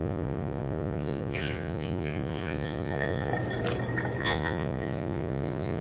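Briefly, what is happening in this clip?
Water pouring from a large plastic water bottle into a small baby feeding bottle.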